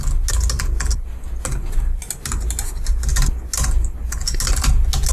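Typing on a computer keyboard: a quick, irregular run of key clicks, over a low steady hum.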